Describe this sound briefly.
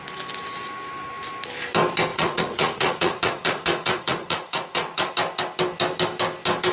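Stick arc welding on cast iron with a cast-iron electrode at 60 amps.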